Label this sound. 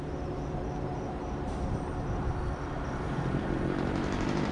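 vehicle engine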